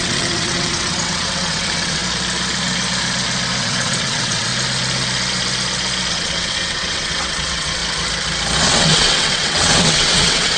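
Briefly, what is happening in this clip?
1934 Morris 10's four-cylinder side-valve engine running steadily at low revs as the car moves slowly off.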